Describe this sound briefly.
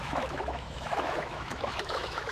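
Shallow creek water splashing and sloshing irregularly while a hooked smallmouth bass is played in by a wading angler, over a steady low rumble on the microphone.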